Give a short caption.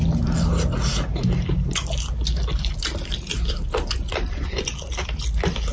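Close-up chewing and mouth-smacking of people eating rice and bone-in chicken curry with their hands, with many small wet clicks.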